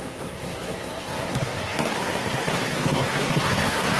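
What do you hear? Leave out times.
HO-gauge model of a JR Hokkaido Super Hokuto diesel express running on the layout track, its wheels clicking and rattling over the rails, growing louder as it approaches and passes close by.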